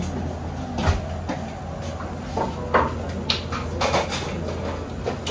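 Scattered knocks and clatter from a sushi chef working behind the counter, over a steady low kitchen hum.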